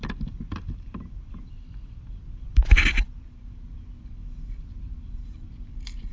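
Clicks and scrapes of a hooked bluefish being handled on a plastic kayak, then, about two and a half seconds in, a loud half-second burst as the fish slaps and thrashes against the kayak deck.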